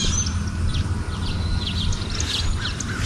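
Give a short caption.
Wild birds calling in short, scattered notes over a steady low hum.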